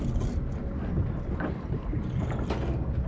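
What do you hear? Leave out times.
Boat's engine humming steadily, with scattered knocks and clunks on deck and voices in the background.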